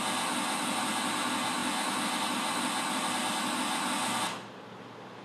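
Loud, steady hiss of static noise from a Sony LCD TV's speakers, with no signal tuned in. It cuts off suddenly about four and a half seconds in, leaving only a quiet steady background.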